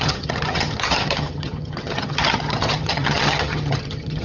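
Plastic zipper sandwich bag and disposable plastic glove crinkling while Triscuit crackers are handled into the bag, with quick, irregular clicks of the crackers tapping together.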